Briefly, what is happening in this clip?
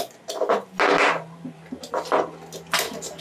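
A wire brush scrubs grime off an aluminium moped engine cover.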